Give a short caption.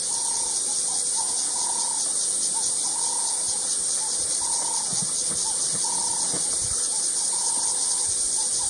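Steady, high-pitched chorus of insects shrilling in dry bush.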